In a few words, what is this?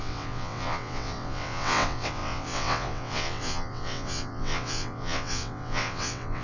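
blood pressure cuff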